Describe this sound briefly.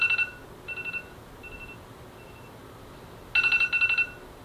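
A telephone ringing.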